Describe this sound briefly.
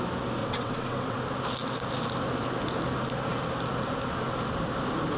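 Honeybees buzzing in flight around the entrances of wooden hives, a steady hum.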